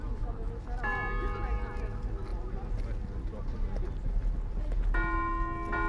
Town Hall. Umeå. Bells and Glashuset
12pm Town Hall bells followed by live event in the Glashuset situated in the main square.